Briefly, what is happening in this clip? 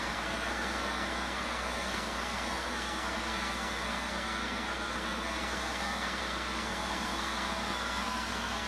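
Vacuum excavation truck running its engine and vacuum pump, a loud, steady drone that does not change.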